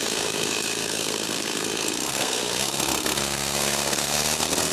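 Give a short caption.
Stihl two-stroke chainsaw cutting into a standing Douglas fir trunk, its engine pitch rising and dipping again and again as the chain bites into the wood.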